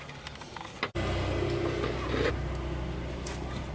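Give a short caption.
Old oil draining from a vehicle's axle housing into a plastic bucket of oil.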